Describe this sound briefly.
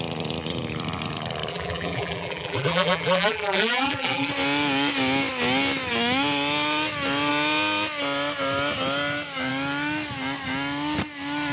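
Petrol brush cutter engine running.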